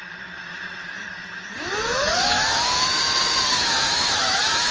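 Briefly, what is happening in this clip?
FPV quadcopter's brushless motors and propellers.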